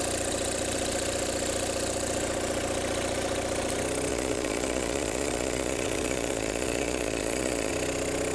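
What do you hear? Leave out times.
Onan MDJE diesel generator set running steadily, with a crackly exhaust note.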